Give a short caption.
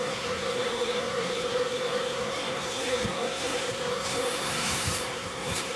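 Upright vacuum cleaner running steadily through its hose and crevice tool, with a constant motor whine over the suction noise.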